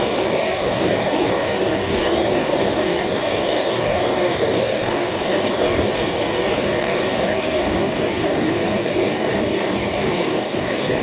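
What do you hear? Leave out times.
Steady running noise of an intercity passenger train at speed, heard from inside the rear coach: an even rumble and hiss of wheels on the rails, with no rhythmic clicking of rail joints.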